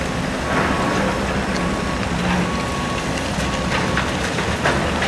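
Volvo EC220E excavator's diesel engine and hydraulics working under load as a bucket of clay is dumped into a Scania tipper trailer, with a few dull knocks as the clay lands, the sharpest near the end.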